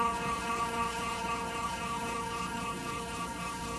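Soft background underscore: one chord held steady, with no change in pitch or loudness.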